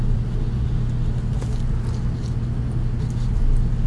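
Rubber case ball gripping and twisting on a watch's screw-down case back to tighten it: faint scattered ticks and rubs of rubber and gloves on the steel case, over a steady low hum.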